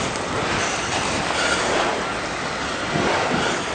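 Steady rushing street noise in a snowstorm: passing traffic and wind on the microphone.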